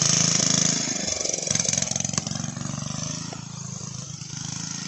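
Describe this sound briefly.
Small single-cylinder engine of a homemade go-kart, an 8 horsepower Briggs & Stratton, running under way.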